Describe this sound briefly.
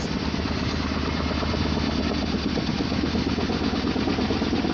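Steady engine running with a fast pulsing beat and a low hum, swelling and easing a few times.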